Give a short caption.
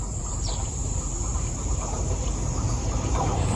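Steady summer insect chorus with a few faint bird chirps.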